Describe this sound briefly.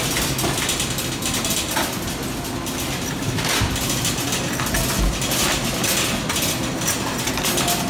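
Wire shopping cart rolling over a hard store floor, its wheels and metal basket rattling steadily, with a few louder clunks.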